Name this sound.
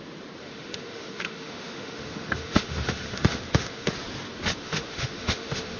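hand saw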